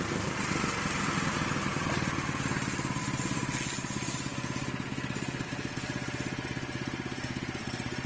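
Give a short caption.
Gas engine of a Woodland Mills portable bandsaw mill running steadily under load as the band blade saws a slab off the top of an oak log.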